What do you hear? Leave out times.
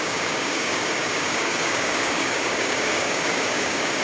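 Heavy typhoon rain falling steadily on leaves, ground and puddles, an even hiss that does not let up.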